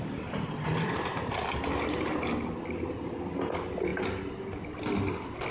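Bicycle rolling over paving and rattling, with a couple of sharp knocks about three and a half seconds in, over the steady noise of city street traffic.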